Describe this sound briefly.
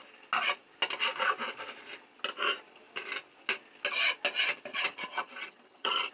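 A metal spoon scraping thick masala paste off a plate into a frying pan, with many irregular clinks and scrapes against the plate and the pan, over a light sizzle from the chicken frying in the pan.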